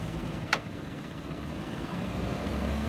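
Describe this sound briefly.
Automated side-loader garbage truck's diesel engine running and revving to power the hydraulic arm as it grips a curbside cart, lifts it and dumps it into the hopper, with repeated clanks and knocks from the arm and cart.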